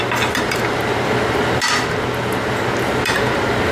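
A metal spoon clinking against a glass baking dish while spooning sauce: a few light taps in the first second, then two louder clinks about two and three seconds in.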